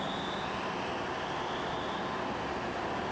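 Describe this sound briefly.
Alstom RegioCitadis tram-train pulling away and gathering speed.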